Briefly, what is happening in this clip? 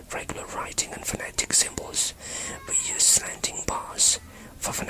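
Whispered speech: a voice whispering English words without voicing, full of hissy consonant sounds.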